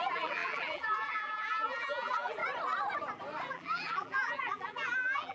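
A crowd of children shouting and chattering all at once, many high voices overlapping.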